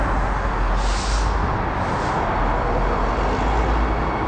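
Steady roar of road traffic, with wind rumbling on the microphone and two short hisses about a second and two seconds in. The din is described as very noisy.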